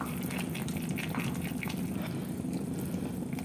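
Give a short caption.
Jaggery syrup (jaggery melted with ghee and water) quietly bubbling as it cooks in a non-stick pan, with scattered small pops of bursting bubbles.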